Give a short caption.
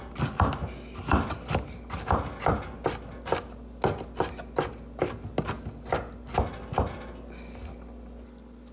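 Chef's knife chopping carrots on a wooden cutting board.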